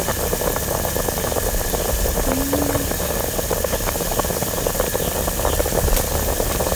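Chicken feet boiling hard in a pot of water: steady bubbling with many small pops and crackles.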